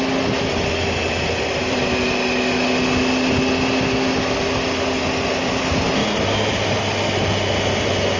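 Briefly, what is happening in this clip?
Motorcycle engine running at cruising speed under a steady rush of riding wind on the microphone.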